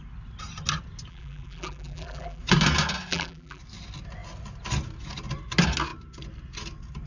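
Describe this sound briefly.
Irregular scraping and clicking of a screwdriver and fingers working at silicone sealant smeared over a gas pack's rusted heat exchanger openings, metal scraping on metal.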